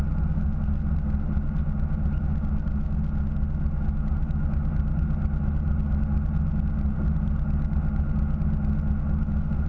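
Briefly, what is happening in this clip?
Fishing boat's engine running steadily at idle, a constant low hum with no change in speed.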